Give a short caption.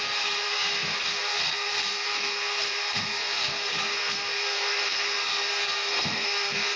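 Cordless drill running at a steady speed, spinning a three-stone hone in the oiled cylinder bore of an Onan B43G engine block, with irregular knocks and rattles as the hone is worked in and out. The hone is deglazing the cylinder wall and cutting 45-degree cross-hatch.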